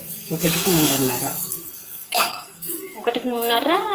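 A woman's voice talking in a small room, with one sharp click a little past the middle.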